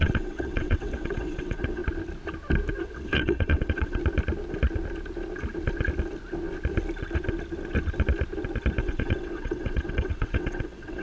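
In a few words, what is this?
wind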